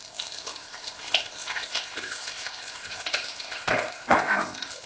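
Chopped vegetables sizzling in hot oil in a kadhai, a steady frying hiss. Two sharp knocks about three-quarters of the way in, as the steel plate of vegetables is tipped against the pan.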